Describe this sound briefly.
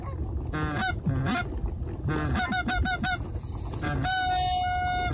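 A flock of geese honking, many short honks in quick clusters.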